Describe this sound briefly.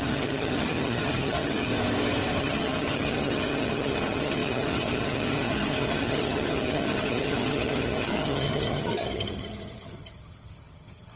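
Horizontal metal-cutting bandsaw running steadily with a constant hum.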